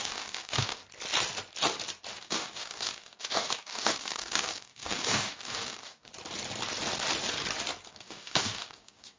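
Clear plastic wrap crinkling and rustling in irregular bursts as it is pulled and crumpled off a rolled bundle of small plastic bags of diamond painting drills.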